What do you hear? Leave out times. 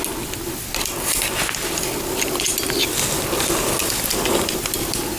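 Light, irregular metallic clicks and scrapes of a pick working the O-ring off the stainless-steel drive shaft behind the rotor of a Unibloc PD positive displacement pump.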